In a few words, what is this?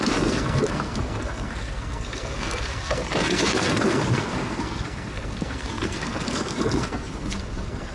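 waves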